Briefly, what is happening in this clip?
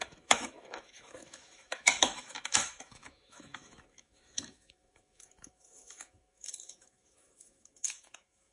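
Hands handling small plastic deli cups and a clear plastic tub, with a sticker label peeled from its backing: irregular clicks, taps and short rustles.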